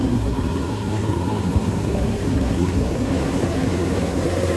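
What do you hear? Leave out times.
Miami Metromover people-mover car in motion, heard from inside: a steady hum of the drive with running noise.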